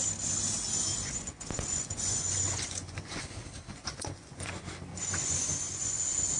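Fishing reel and match rod being worked while a hooked barbel is played: light metallic clicks and rattles, with two sharper clicks about one and a half and four seconds in, over a steady high hiss.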